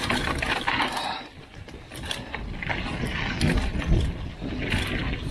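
Mountain bike descending a rocky dirt trail: the tyres roll over dirt and rocks while the bike clatters and clicks over the rough ground. It eases off briefly about a second in, then picks up again.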